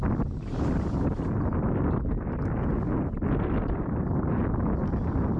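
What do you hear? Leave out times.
Wind buffeting the microphone: a steady, loud rumbling rush, with a few gusts of brighter hiss.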